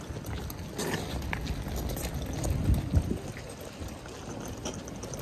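Outdoor city ambience: a low steady rumble, with footsteps and the wheels of rolling suitcases clattering over paving stones and a few scattered knocks.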